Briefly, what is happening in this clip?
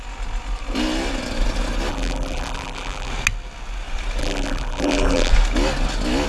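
Dirt bike engine revving up and down as the throttle is worked on and off.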